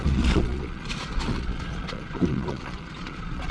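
Sounds aboard a fishing boat on open water: a steady low rumble with wind on the microphone and water noise, broken by a few brief sharp sounds.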